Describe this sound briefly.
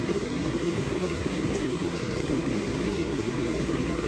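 A steady low rumbling noise that holds an even level throughout, with no beat, clicks or changes in pitch.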